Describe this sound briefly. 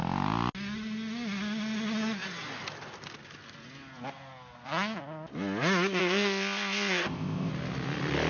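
Dirt bike engines revving on a motocross track, their pitch repeatedly rising and falling as the throttle opens and closes, with abrupt changes in sound a couple of times.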